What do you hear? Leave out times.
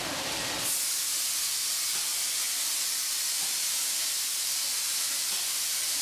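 Robotic spray-up gun spraying resin and chopped glass fibre, giving a loud, steady hiss.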